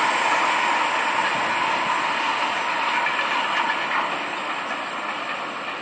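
A train pulling away down the line, its running noise on the rails fading steadily as it recedes into the distance.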